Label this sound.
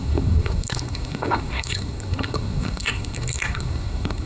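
cotton candy machine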